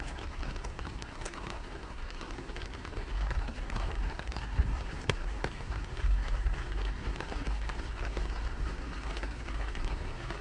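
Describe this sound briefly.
Steady rain falling, a constant hiss with scattered sharp ticks of individual drops striking close by.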